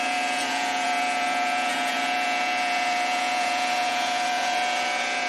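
Electric grinding mill (pulverizer) running steadily, grinding dried herb roots and stems to powder: a loud, even machine whine over a steady hum.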